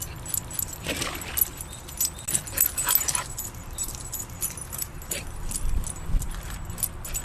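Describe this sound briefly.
Light metallic jingling and clicking, irregular and high-pitched, from a soft-coated wheaten terrier's collar tags as the dog walks and trots about on grass.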